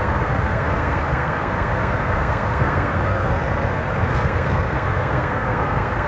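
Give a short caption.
Steady road noise of a car driving along a highway: tyres on the road surface and the engine running.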